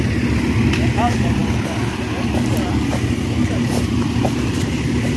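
A steady low engine rumble, with a sharp click just after the start.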